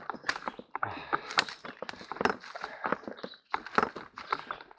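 Footsteps on a forest trail, leaf litter and twigs crunching underfoot at an uneven walking pace, with brush rustling past.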